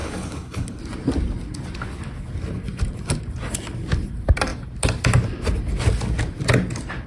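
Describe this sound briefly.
Small precision screwdriver backing screws out of a laptop motherboard and chassis: a string of light, irregular clicks and taps of the bit and tiny screws on metal and plastic, with a few short, louder scrapes.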